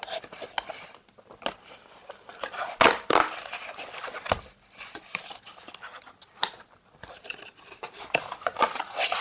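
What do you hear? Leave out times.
Hands handling and opening a cardboard Kinder Surprise multipack box: scattered clicks and rustling of cardboard.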